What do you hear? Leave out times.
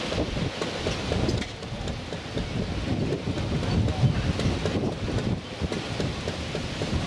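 Wind buffeting the microphone, a steady rushing noise that rises and falls in gusts, with faint voices in the background.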